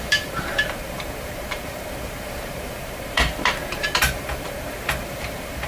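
Small sharp clicks and knocks as the antenna coil is worked loose from the tube radio's metal chassis: a few light clicks at the start, then a louder cluster of about five a little past the middle and one more a second later.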